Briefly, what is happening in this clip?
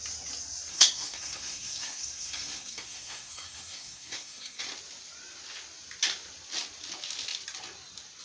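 Carbon steel wardrobe tubes clinking and knocking together as they are handled and gathered into a bundle on a hard tiled floor.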